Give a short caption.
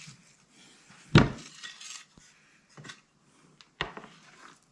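Black walnut and maple cutting board being scrubbed by hand underwater in a plastic tub: a faint, steady rubbing hiss.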